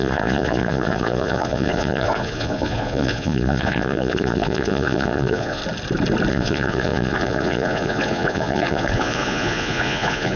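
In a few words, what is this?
scuba bubbles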